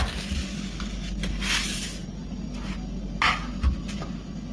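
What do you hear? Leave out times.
Kitchenware being handled.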